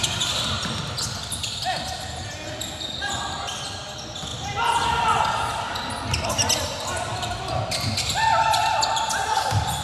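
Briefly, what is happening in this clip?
Basketball game in a large echoing gym: a ball bouncing on the hardwood court amid scattered knocks and footfalls, with players and onlookers calling out over it.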